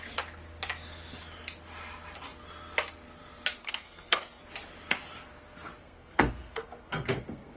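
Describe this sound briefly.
Scattered clicks, knocks and tool clatter from hand work inside a car's cabin.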